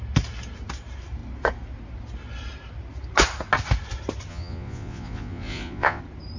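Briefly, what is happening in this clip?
Axe splitting firewood on a wooden chopping block.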